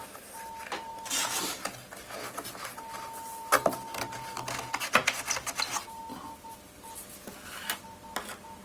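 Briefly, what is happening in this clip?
Metal screwdriver scraping and clicking against rusted screws as they are worked out of an old portable record player's case, with a few sharper clicks.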